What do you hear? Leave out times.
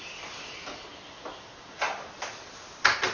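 Handling noise.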